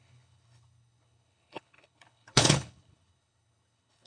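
A Rutan Long-EZ's fibreglass nose hatch door swung shut onto the nose, closing with a single loud thunk about two and a half seconds in.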